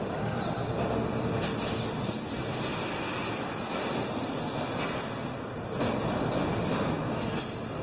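Robotic copper cathode stripping machine and its handling robot arms running: a steady mechanical clatter and hum with a constant high whine, scattered short clanks, and a few rising-and-falling motor whines.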